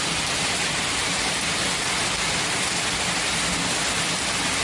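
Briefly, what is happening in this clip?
Steady rain falling, an even hiss that keeps on without a break.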